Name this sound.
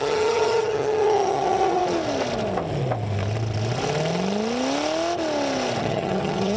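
car engine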